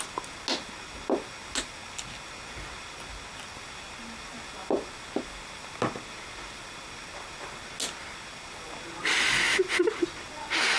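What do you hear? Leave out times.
Light plastic gear toys clicking and knocking against one another as a rabbit noses and pushes them: about a dozen sharp single clicks, irregularly spaced.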